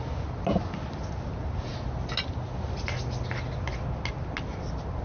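A frying pan set down on a pumice stone with one sharp knock, followed by light clicks and scrapes of a spoon and wooden spatula working through beans, bacon and rice in the pan.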